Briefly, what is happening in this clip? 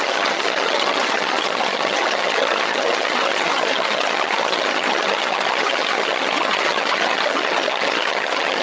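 A stream flowing steadily over rocks: an even rushing of water with small splashes here and there.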